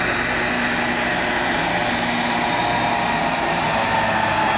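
Diesel engine of a MAN fire truck running steadily as the truck drives toward the listener.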